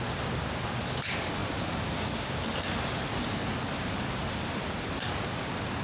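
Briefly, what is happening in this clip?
Brompton folding bicycle being unfolded and set up.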